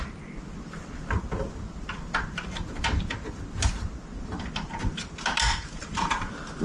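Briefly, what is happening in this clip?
Scattered clicks and light taps of plastic wiring connectors being handled and plugged into the back of a car stereo head unit.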